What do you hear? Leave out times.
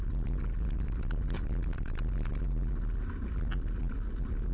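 Loud, constant wind rumble buffeting the microphone of a camera moving fast along a gravel track, with scattered clicks and rattles on top.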